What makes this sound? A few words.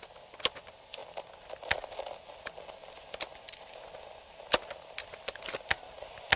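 cassette recorder buttons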